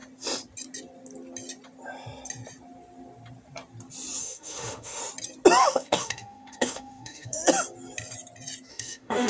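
Exaggerated mukbang eating and mouth noises, with a thin metal utensil handled at the mouth: scattered clicks and smacks, and short rising-and-falling vocal grunts about five, seven and nine seconds in, over a steady low hum.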